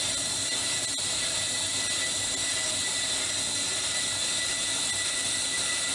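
Ammco 4100 brake lathe turning a large brake rotor while its cutting bits take a slow finishing cut under power feed: a steady high hiss with a thin steady whine.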